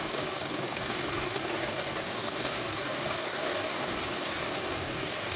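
Cordless drill boring a hole through the sheet-metal door sill of a truck under light pressure, giving a steady, continuous grinding of bit on steel.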